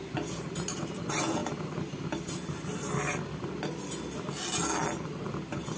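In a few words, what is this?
ladle and pan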